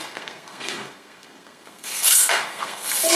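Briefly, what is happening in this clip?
Long latex modelling balloons being handled and twisted, giving irregular rubbing and scraping bursts.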